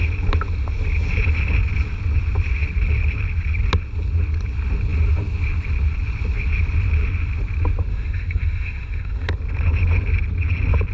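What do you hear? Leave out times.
Wind buffeting a GoPro mounted on a windsurf boom, a loud, steady rumble with a steady high whistle over it, while the board runs through choppy water. A few sharp clicks are scattered through it.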